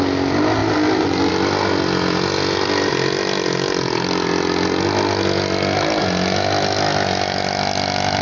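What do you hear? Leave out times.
Engine of a Wrong Way Slide 58 RC aerobatic model airplane running, its pitch wavering up and down as the throttle is worked.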